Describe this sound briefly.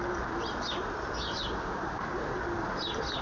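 Small garden birds chirping.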